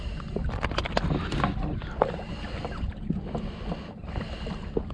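Steady low rumble of a small boat at sea, with scattered sharp clicks and taps from hands handling fishing line and a small red snapper.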